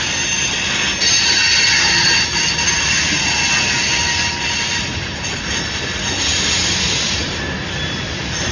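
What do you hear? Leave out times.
Covered hopper cars of a freight train rolling past, wheels squealing in high-pitched tones that swell and fade in stretches over a steady rumble.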